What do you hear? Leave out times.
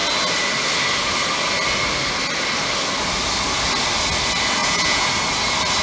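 Jet engines of Air Force One, a Boeing 707 (VC-137C), running with a steady high whine.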